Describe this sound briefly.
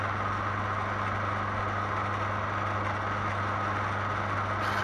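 Roher belt and disc sander running steadily with a low motor hum.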